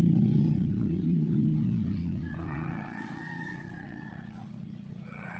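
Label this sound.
vehicle engine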